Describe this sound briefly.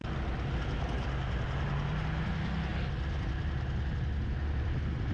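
Off-road vehicle's engine running as it drives a dirt track, heard from inside the cab with tyre and body noise.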